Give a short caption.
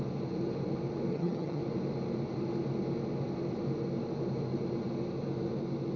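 Steady drone of a jet bomber's engines heard inside the cockpit and fuselage, a constant low hum with a hiss over it, slowly growing louder.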